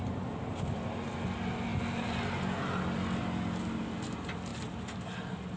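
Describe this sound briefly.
Steady low mechanical hum, with a few sharp metallic clicks of a combination wrench working a bolt on a truck's clutch slave cylinder.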